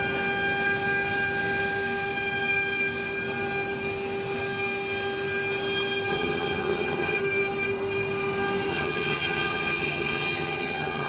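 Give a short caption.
CNC router spindle whining at a steady pitch over a hiss of cutting as it mills wood, carving a relief in raster passes.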